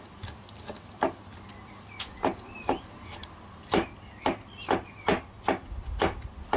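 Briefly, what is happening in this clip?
Chef's knife chopping soft roasted, peeled tomatoes on a wooden cutting board, each stroke a sharp knock of the blade on the board.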